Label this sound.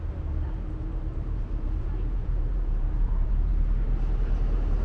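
boat engine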